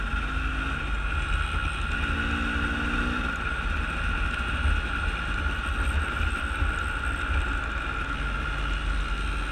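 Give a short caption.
Vehicle driving along a gravel road.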